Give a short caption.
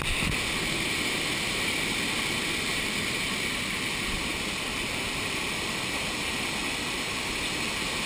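Waterfall cascading over rock: a steady rushing of water.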